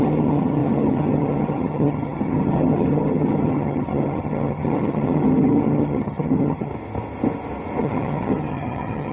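Car audio amplifier played through a speaker, giving irregular scratchy, rumbling noise with sharp crackles as a damaged high-pass filter (HPF) potentiometer is turned with a screwdriver. The crackling is the sign of the worn pot track. It settles to a steadier, quieter noise about seven and a half seconds in.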